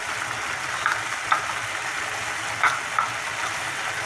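Thick carrot halwa cooking down in an aluminium pressure-cooker pan, with a steady sizzle and bubbling. Four short, sharp clicks stand out, two about a second in and two near three seconds in.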